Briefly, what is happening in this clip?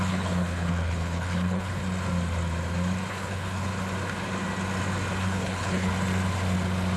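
Kubota DC-70 combine harvester running under load as it cuts and threshes rice: a steady low diesel drone with the clatter of its threshing machinery.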